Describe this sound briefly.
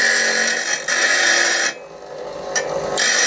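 Bench grinder running and grinding a steel compass leg in several passes with short pauses, for a little over half the time.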